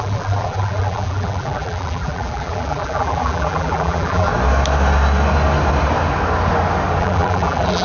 Sound effects > Vehicles
Midday City Ambience
Sounds of a city through an open window of a bedroom.
house, Street, Traffic, ambience, City